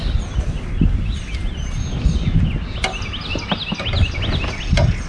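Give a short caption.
Outdoor ambience: birds chirping.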